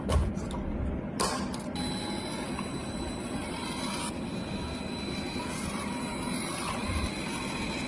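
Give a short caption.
Small electric motor and gearbox of an FMS FCX24 Power Wagon RC crawler whirring with a thin steady whine, broken by sharp plastic clicks and knocks.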